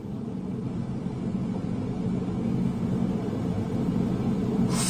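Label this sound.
pressure cooker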